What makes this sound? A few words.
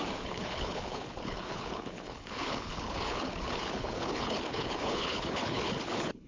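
wind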